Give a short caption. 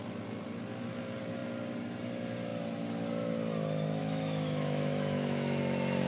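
Quad bike (ATV) engines running as a line of quads drives past on a dirt track.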